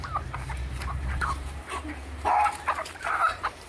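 Chickens clucking, a few short calls, with two louder ones about two and a half and three and a half seconds in.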